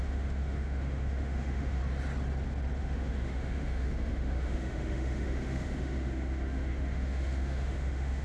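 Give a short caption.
Car driving on a road: a steady low engine and road rumble.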